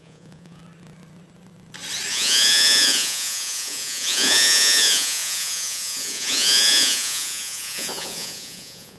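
Corded electric hand drill boring into a wooden cabinet door frame, pulled on three times about two seconds apart, its motor whine rising and falling in pitch with each burst. It starts about one and a half seconds in and stops shortly before the end.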